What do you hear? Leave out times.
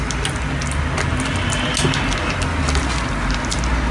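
Silicone spatula stirring a thick cream and cheese sauce in a nonstick pan: faint wet squelching with scattered light clicks of the spatula against the pan.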